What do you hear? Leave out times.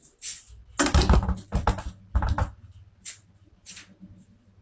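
Handling noise on a phone's microphone: irregular rustles and clicks as the phone is moved about against clothing.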